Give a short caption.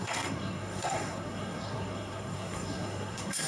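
Scattered light metallic taps and clicks of the sensor mounting bracket and rod being adjusted by hand.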